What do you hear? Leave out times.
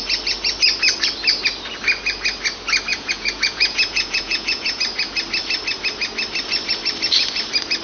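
Great spotted woodpecker nestlings begging from inside the nest hole.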